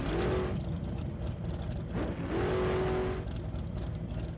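Car engine revved twice over a steady low rumble, each rev climbing in pitch and then holding. The second rev is longer.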